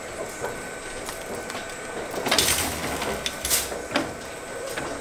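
Metal shopping cart rattling as it is pushed along a store floor, with clicks and a louder clatter around the middle.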